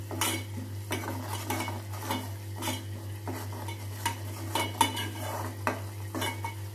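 Metal spoon stirring thick masala paste in an aluminium handi, with repeated irregular scrapes and clinks against the pot's sides and bottom as the ground masala cooks in oil until the oil separates. A steady low hum runs underneath.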